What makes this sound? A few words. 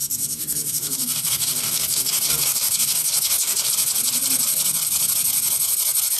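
pencil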